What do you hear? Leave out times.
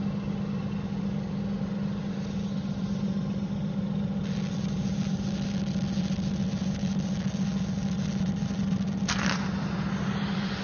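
Hydrofacial dermabrasion machine's vacuum pump running with a steady hum and hiss, while the vacuum handpiece draws air against the skin of a forearm.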